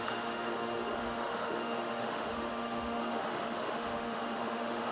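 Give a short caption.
Electric immersion blender running steadily at one even pitch, its blade submerged in hot cocoa (chocolate melted into milk and water) in a stainless steel milk pitcher, frothing the drink.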